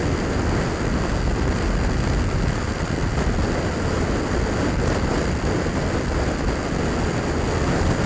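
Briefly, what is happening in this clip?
Honda Rebel motorcycle running steadily at road speed, its low engine rumble mixed with heavy wind rush on the microphone and road noise.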